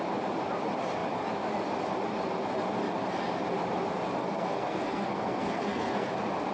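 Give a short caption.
Running noise inside a JR Kyushu 305 series electric train car moving through the subway tunnel: a steady rumble of wheels on rail with no change in speed.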